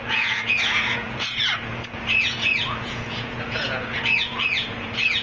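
Many caged parrots squawking and chirping, short falling calls overlapping two or three times a second, over a steady low hum.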